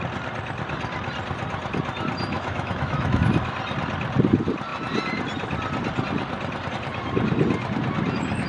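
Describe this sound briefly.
Vintage farm tractor engines running steadily while pulling ploughs.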